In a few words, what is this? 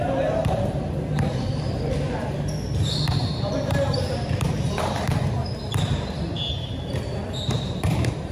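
volleyball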